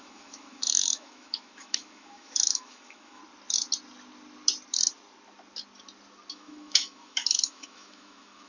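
Hand ratchet wrench clicking in about eight short, quick bursts as small bolts on a motorcycle engine's rear cover are run down, over a steady low hum.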